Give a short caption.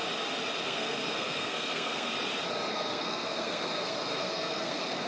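Jet engines of F-35A fighters running on the flightline: a loud, steady jet noise with several high whines.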